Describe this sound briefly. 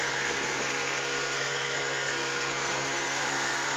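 A boat's motor running steadily at cruising speed, a constant engine hum under the rush of water and wind.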